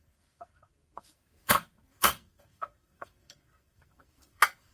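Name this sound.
tool strikes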